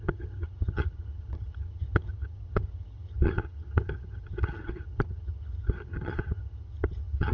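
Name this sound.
whistle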